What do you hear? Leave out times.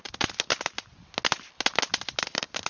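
Crackling Whip double firecracker string going off.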